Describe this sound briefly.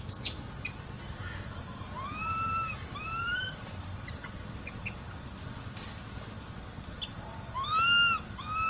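A young monkey giving about five short, clear, rising-and-falling coo calls in three groups. A few sharp knocks.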